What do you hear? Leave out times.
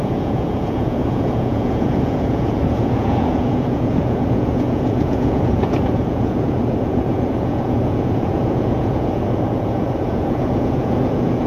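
Scania P 360 truck's diesel engine running steadily with road noise, heard inside the cab while cruising.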